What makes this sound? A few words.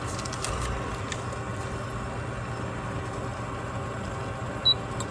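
cooktop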